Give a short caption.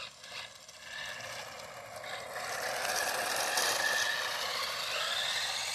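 Tyco Twin Turbo Lamborghini RC car running its stock motors on a 3S LiPo: a high electric motor whine over the rush of tyres on concrete.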